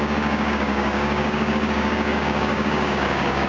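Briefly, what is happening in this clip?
Polini Thor 202 single-cylinder two-stroke paramotor engine and propeller running steadily in flight, its pitch dipping briefly a few times as the throttle is eased and opened again.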